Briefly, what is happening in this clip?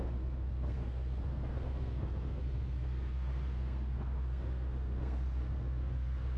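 Steady low drone of a boat's engine under way, with wind on the microphone and the wash of water.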